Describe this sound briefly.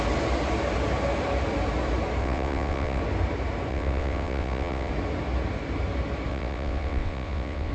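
Transperth C-series Alstom electric train pulling away. Its traction motors whine, rising in pitch as it accelerates, over a steady rumble of wheels on rail, and the sound fades as it draws off into the distance.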